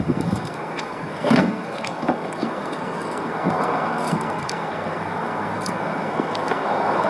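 The rumble seat lid of a 1938 Buick Special convertible is lowered and shuts with one sharp metal thunk about one and a half seconds in, after a few small clicks. A soft, steady rubbing follows as a cloth wipes over the painted rear deck.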